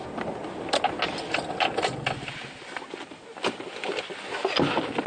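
Keys jangling with light clicks and rattles inside a parked car, in an irregular run from about a second in. A low rumble in the background dies away about halfway through.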